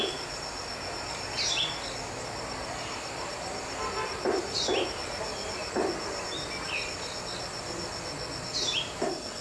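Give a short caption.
An insect trills steadily at a high pitch.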